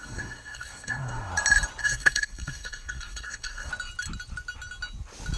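German shorthaired pointer being handled in dry grass: rustling, and a short low falling vocal sound from the dog about a second in.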